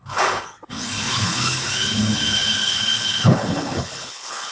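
Corded electric drill spinning up about a second in and drilling steadily into a black plastic drum, making the hole for the tank's water outlet. The trigger is released about three and a half seconds in, and the motor's whine falls as it winds down.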